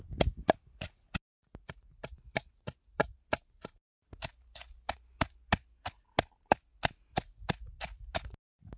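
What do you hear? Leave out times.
Knife chopping on a wooden cutting board.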